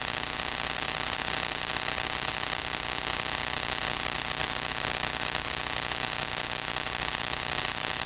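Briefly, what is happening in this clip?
Steady hiss with a faint electrical hum and nothing else, no sound events: the noise floor of a silent home-movie film transfer.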